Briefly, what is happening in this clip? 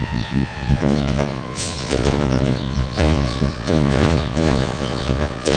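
Front-loader garbage truck with a Curotto-Can automated carry can working: its engine and hydraulic pump whine, rising and falling in pitch as it revs, with repeated metallic clanks and bangs from the arm, can and cart.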